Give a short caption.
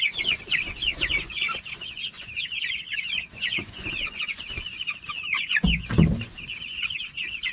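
A crowd of young meat-bird chicks peeping without pause, many quick high chirps overlapping.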